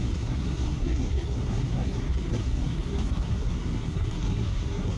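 Fishing boat's engine running, a steady low rumble, with faint voices over it.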